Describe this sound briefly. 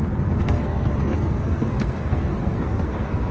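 Outdoor city ambience: a steady low rumble of road traffic, with scattered faint clicks through it.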